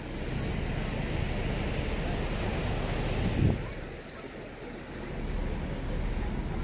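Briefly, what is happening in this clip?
Wind buffeting the microphone and water rushing past on the open deck of a moving passenger ferry.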